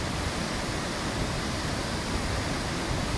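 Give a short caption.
Water released from a dam gate pouring down the concrete spillway apron and churning white into the river below.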